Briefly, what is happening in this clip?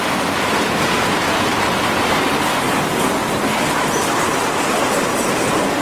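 Freight train's autorack cars rolling steadily past on the rails, with some wind noise on the microphone.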